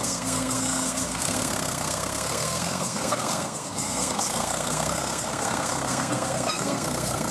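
Mahindra tractor's diesel engine running steadily as it pulls a trolley loaded with mud over rough ground.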